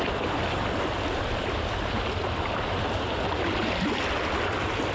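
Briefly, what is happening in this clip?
Small sea waves washing and splashing over shoreline rocks.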